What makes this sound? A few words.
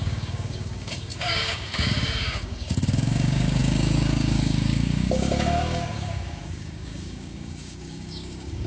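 engine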